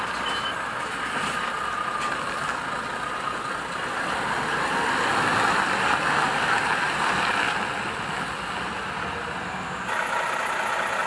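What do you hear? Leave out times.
Diesel engine of a Volvo heavy recovery truck running as it manoeuvres.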